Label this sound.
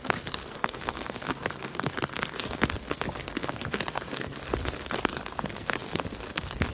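rain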